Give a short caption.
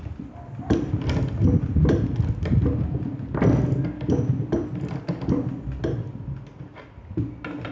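Hand ratchet turning the forcing screw of a coil spring compressor on a strut, letting the spring's tension off: irregular ratchet clicks and metal knocks.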